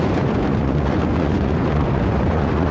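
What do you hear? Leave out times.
Wind rushing hard over the microphone of a phone carried on a moving vehicle, with the vehicle's running and road noise beneath. A loud, steady rush with no breaks.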